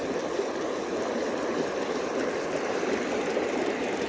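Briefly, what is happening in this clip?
Baitcasting reel being cranked steadily to retrieve a lure: a continuous, even whirring rush.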